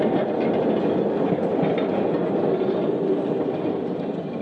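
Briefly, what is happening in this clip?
Narrow-gauge steam locomotive working: a loud, steady chuff of exhaust.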